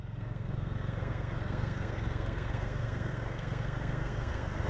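Motorcycle engine running steadily under way, with wind and road noise over the rider's helmet microphone; it grows a little louder over the first second, then holds steady.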